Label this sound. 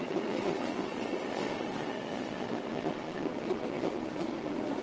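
passenger train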